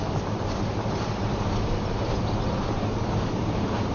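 Steady low hum and rumble with no distinct events.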